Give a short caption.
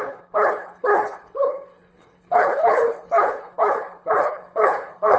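German Shepherd barking over and over in frustration at its ball stuck under the bed.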